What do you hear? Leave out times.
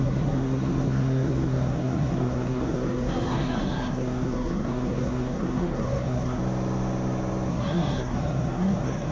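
Cirrus SR20's six-cylinder Continental engine and propeller at full climb power, heard from inside the cabin as a steady, even drone.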